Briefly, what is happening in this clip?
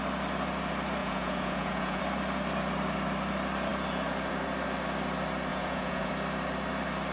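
Wood-Mizer LT40 portable band sawmill running steadily, with its Lathe-Mizer attachment turning the log.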